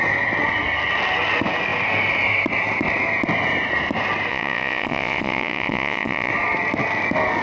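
Aerial firework shells bursting in the sky, bangs coming about twice a second, over a continuous crackling hiss. A quicker cluster of bangs comes near the end.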